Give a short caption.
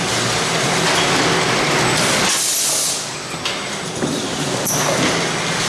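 Robotic case-packing cell running.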